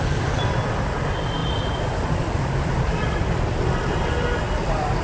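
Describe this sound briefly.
Steady road traffic dominated by many motorbikes with some cars passing: a continuous mix of small engines and tyre noise, with faint short high tones now and then.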